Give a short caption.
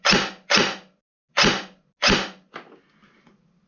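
G&G PRK9 airsoft electric gun firing.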